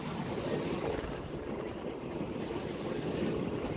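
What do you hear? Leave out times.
Indian Railways passenger train running along the track, heard from aboard a coach: a steady rumble of wheels on the rails with scattered rail-joint clicks.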